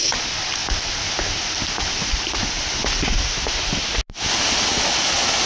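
Footsteps walking down concrete steps, a step about every half second. After a brief dropout near the end, a steady rushing noise takes over.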